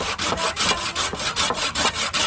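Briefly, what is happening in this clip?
Hand saw cutting wood with fast, even back-and-forth strokes.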